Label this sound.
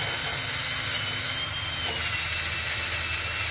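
drill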